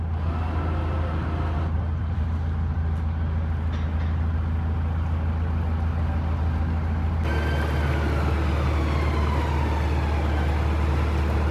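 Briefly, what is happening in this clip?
Narrowboat diesel engine running steadily, a low hum.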